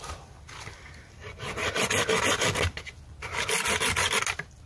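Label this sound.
hand saw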